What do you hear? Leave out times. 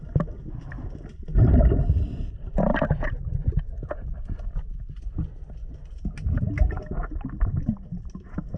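A diver breathing through a regulator underwater.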